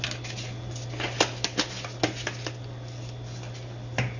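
Light clicks and taps of a metal spoon and spice jar being handled as dry seasoning is spooned over raw fish: a string of scattered small clicks in the first three seconds and one more near the end, over a steady low hum.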